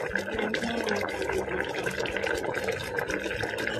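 Star gooseberries simmering in thickening sugar syrup, bubbling with many small, rapid pops and crackles as the syrup is reduced toward the end of candying.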